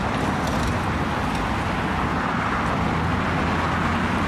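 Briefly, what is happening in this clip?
City street traffic.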